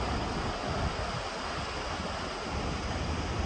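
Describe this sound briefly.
Wind buffeting the microphone in uneven gusts over the steady rush of ocean surf.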